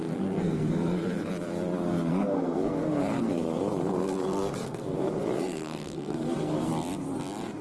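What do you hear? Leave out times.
Engines of several modified underbone racing motorcycles revving hard as they race, their overlapping pitches rising and falling with each gear change and throttle-off.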